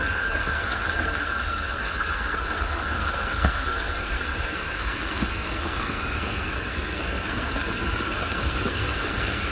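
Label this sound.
model train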